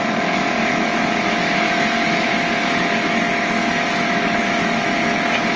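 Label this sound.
small engine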